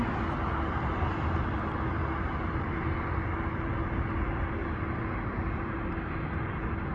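Road traffic: cars driving along a busy road, a steady rush of tyre and engine noise with a faint steady hum.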